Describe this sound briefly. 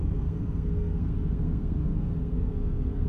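Steady engine and road rumble heard inside a moving car's cabin: a low, even drone whose pitch holds constant, as when the car runs at a steady speed.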